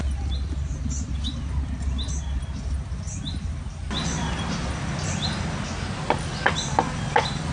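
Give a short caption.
Sharp taps and knocks against a metal wok on a charcoal stove.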